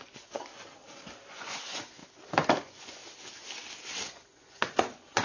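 Rustling and crinkling of a soft white wrapping sheet and cardboard box flaps as a clock is lifted out of its box and unwrapped, with a few sharper handling clicks and taps, the strongest rustle about two and a half seconds in.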